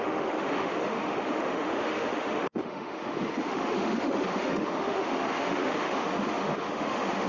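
Steady rushing of wind and sea water. About two and a half seconds in, the sound drops out completely for an instant and comes back with a short click where the recording is cut.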